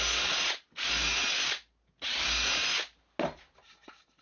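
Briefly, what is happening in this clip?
Cordless drill with a 1/8-inch bit boring pilot holes in a kiln-dried framing-lumber 2x3.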